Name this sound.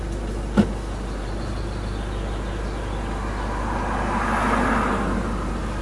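car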